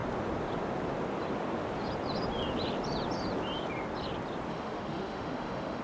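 Steady rush of a breeze through palm fronds. From about one and a half seconds in, a small bird chirps a quick run of short, high notes for about three seconds.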